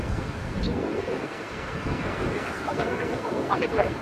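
Wind blowing across the microphone in a steady rush, with faint voices in the background.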